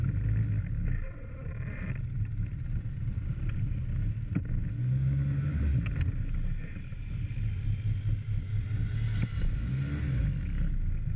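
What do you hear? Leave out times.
ATV engine running close by, its pitch rising and falling again and again as the throttle is worked over uneven dirt trail, with frequent knocks and rattles from the machine jolting over bumps.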